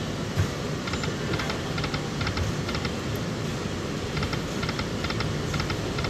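Aristocrat Dragon Link video slot machine spinning its reels: clusters of short clicking ticks as the reels run and stop, several times over, against a steady casino background hum.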